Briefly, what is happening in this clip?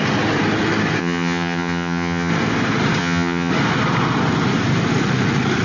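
Steady outdoor ambient noise, an even rumbling hiss like distant traffic.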